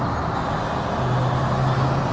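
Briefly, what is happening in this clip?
Steady road traffic at a city intersection: car engines and tyre noise.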